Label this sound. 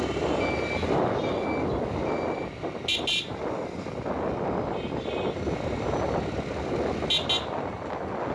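vehicle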